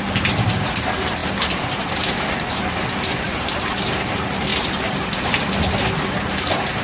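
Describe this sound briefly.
Heavy rain pouring onto stone paving and puddled ground, a dense steady patter of splashing drops.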